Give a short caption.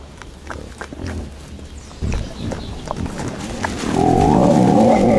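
Corsican pigs rooting in dry leaves and chestnut husks, with crackling and crunching in the litter.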